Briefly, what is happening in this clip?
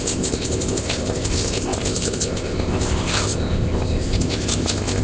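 Seasoning shaken from a shaker bottle over a baking dish.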